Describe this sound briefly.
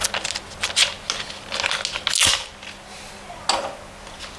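Roll of paper masking tape being pulled and torn.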